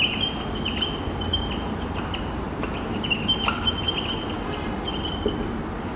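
Marker squeaking on a whiteboard as words are written: a string of short, high squeaks, a few each second, coming in clusters with brief pauses between words.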